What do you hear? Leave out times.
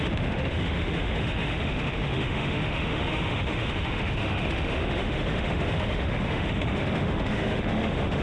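Motorcycle ridden at speed, heard from an onboard camera: the Honda CBR 600's inline-four engine running under heavy wind noise blasting on the microphone, loud and overdriven, its pitch shifting a little with the throttle.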